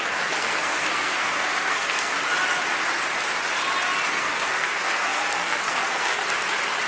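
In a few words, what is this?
audience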